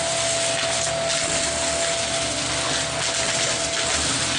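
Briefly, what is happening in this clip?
Hart stick vacuum running with a steady motor whine as its floor head sucks up dry, crumbly debris from a rug, with a dense crackling crunch of bits rattling up into it throughout.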